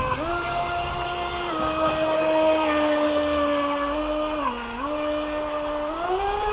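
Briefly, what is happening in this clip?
Electric motor and water-jet pump of a small 3D-printed RC jet boat, powered by a 3S LiPo, whining at a high, steady pitch. The pitch dips and climbs back several times.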